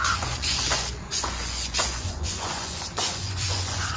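Aerosol spray-paint can hissing in short bursts as paint is sprayed onto a sheet-metal engine tin.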